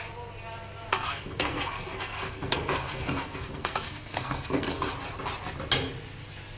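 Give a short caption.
Steel ladle scraping and knocking against a metal frying pan while stirring a thick masala gravy.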